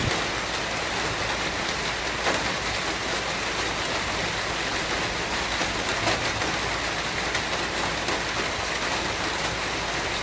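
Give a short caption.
Steady heavy rain hiss with two rolls of thunder.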